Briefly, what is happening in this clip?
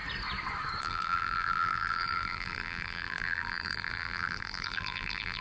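Campfire crackling.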